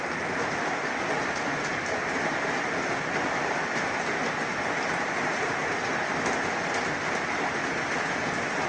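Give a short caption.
Heavy rain falling steadily, a dense, even hiss of downpour with no let-up.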